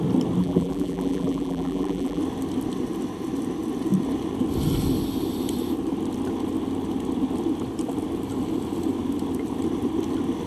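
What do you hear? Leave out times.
Scuba diver breathing through a regulator underwater.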